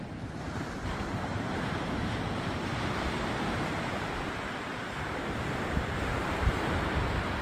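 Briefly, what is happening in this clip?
Small waves breaking and washing up a sandy beach, with wind buffeting the microphone.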